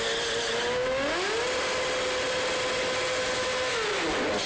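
Sport motorcycle engine being revved: the pitch climbs about a second in, is held steady at high revs for a couple of seconds, then drops back near the end.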